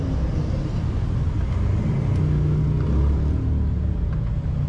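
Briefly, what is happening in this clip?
Steady motor-vehicle engine and traffic noise, rising and falling in pitch in places, with a few light metal clicks of a T-handle wrench on the scooter's CVT cover bolts.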